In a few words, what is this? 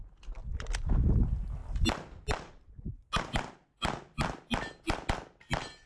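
pistol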